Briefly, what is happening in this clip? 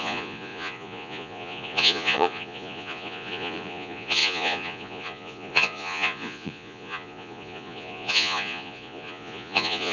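Fish and vegetable stems cooking in a steaming pot with a steady sizzle.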